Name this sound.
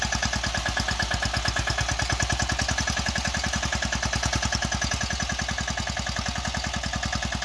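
tractor engine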